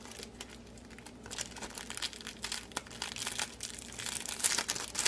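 Thin clear plastic sleeve crinkling and crackling as a mesh filter disc is worked out of it by hand, louder about five seconds in.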